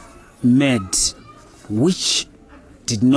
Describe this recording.
Mr Mwinde himself provides an English summary of the interview. recordings from the radio project "Women documenting women stories" with Zubo Trust. Zubo Trust is a women’s organization in Binga Zimbabwe bringing women together for self-empowerment.